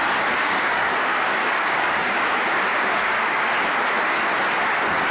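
Audience applauding, a steady and loud dense clapping of many hands.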